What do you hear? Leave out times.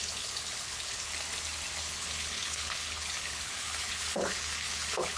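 Diced onion, peppers and ground meat frying in a nonstick pan with a steady sizzle, while a wooden spoon stirs and knocks against the pan.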